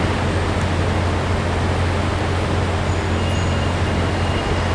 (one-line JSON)
{"title": "Civic Boulevard, Taipei City - Noise and the sound of birds", "date": "2015-01-27 14:02:00", "description": "Noise and the sound of birds\nZoom H2n MS +XY", "latitude": "25.05", "longitude": "121.52", "altitude": "4", "timezone": "Asia/Taipei"}